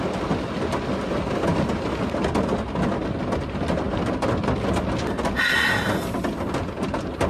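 Rain falling steadily, a constant patter of drops. About five and a half seconds in, a brief higher-pitched sound rises above it.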